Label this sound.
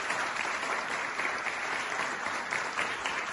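crowd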